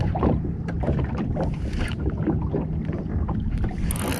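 Wind and choppy water against a small fishing boat's hull, a steady low rumble, with faint scattered clicks from the spinning rod and reel being worked. A high hiss comes in near the end.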